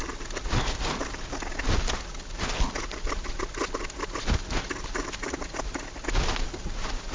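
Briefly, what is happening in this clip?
Fine steel nib of a MaJohn P136 fountain pen scratching across notebook paper in cursive writing, an irregular run of faint scratches and scrapes from a nib with noticeable feedback. A few soft thuds come through between the strokes.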